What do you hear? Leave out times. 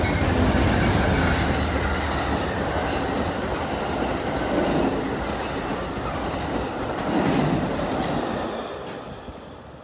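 Amtrak passenger train, a GE P42 diesel locomotive hauling double-deck Superliner cars, passing at speed.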